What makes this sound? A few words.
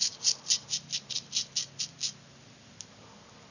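safety razor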